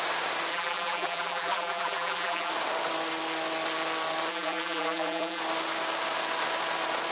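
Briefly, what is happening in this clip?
Wind rushing over the onboard microphone of an Easyglider RC glider in flight, a loud steady hiss.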